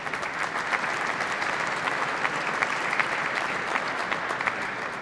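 Audience applauding, a steady patter of many hands clapping that begins to die away near the end.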